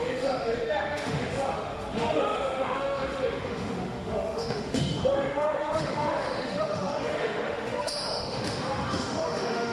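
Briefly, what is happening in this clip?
Basketball game in a gym: a ball bouncing on the hardwood court and players' and spectators' voices, echoing in the large hall.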